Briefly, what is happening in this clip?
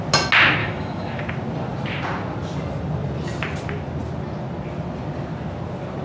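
Break shot in Chinese eight-ball (heyball).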